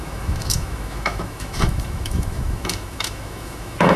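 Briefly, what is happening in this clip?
Small plastic clicks and ticks as the bottom plate of a plastic egg cooker base is unscrewed and worked loose with a screwdriver.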